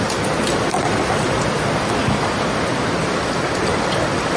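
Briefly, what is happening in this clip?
Steady rush of a shallow stream flowing over rocks, with a few short sharp knocks or splashes.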